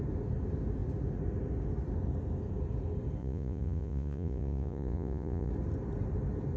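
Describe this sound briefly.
Steady jet airliner cabin noise in flight: engine and airflow rumble heard from inside the cabin at a window seat.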